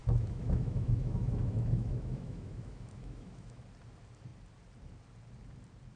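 A clap of thunder about a third of half a second in, rolling low and fading slowly over several seconds, over steady rain.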